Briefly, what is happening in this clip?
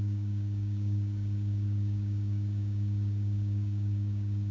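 Steady, unchanging drone of an aircraft's engines heard from inside the cabin in flight: one loud deep hum with fainter higher tones above it.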